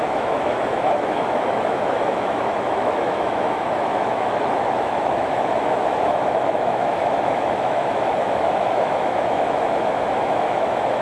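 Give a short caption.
Steady rushing noise of a car on the move: road and wind noise, with no clear engine note above it.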